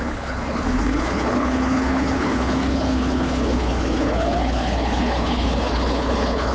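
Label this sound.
excavator engine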